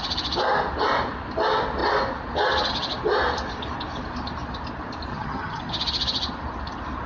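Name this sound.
dog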